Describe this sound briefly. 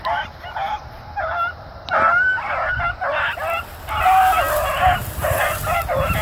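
A pack of young beagles baying in a steady chorus of overlapping calls as they work a scent line through the grass.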